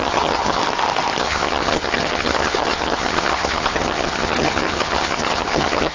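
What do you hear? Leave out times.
Heavy rain falling steadily on a camping tarp and tent, a dense patter of drops.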